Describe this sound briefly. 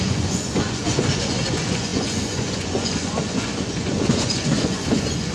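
Passenger train coach running along the track under braking, heard from an open window: steady wheel-on-rail rumble with irregular clacks over the rail joints.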